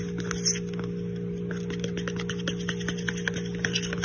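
Metal blade stirring two-part epoxy in a plastic mixing cup and scraping its sides: faint, quick, irregular ticks and scrapes, with one louder click under a second in. A faint steady hum runs underneath.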